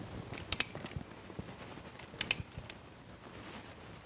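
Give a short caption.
Socket torque wrench ratcheting on a machine vise screw, in several short runs of rapid clicks with pauses between, as the vise is clamped to a set torque for a jaw-deflection test.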